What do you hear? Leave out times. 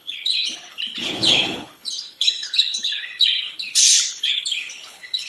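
A flock of budgerigars chattering and chirping without a break, with a few louder chirps scattered through. Several short, low rustling thumps come at intervals.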